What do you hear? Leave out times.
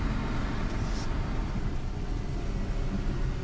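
Grab lorry heard from inside its cab while driving: a steady, heavy low rumble of engine and road noise, with a faint engine note that rises and falls.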